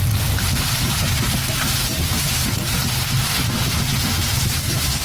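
Sliced onions and green chillies frying in oil in a stainless steel pan, sizzling steadily, with a perforated metal spatula scraping and tossing them in small irregular clicks.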